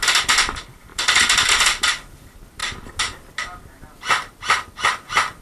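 Airsoft gunfire with BBs striking a wooden hut: a rattling burst at the start and a denser one about a second in, then single sharp cracks every third to half second, and another burst near the end.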